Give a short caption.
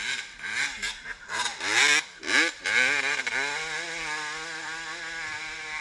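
Honda CRF450R four-stroke dirt bike engine revving hard under load up a steep hill climb.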